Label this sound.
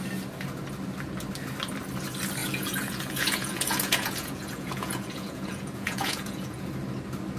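pouring milk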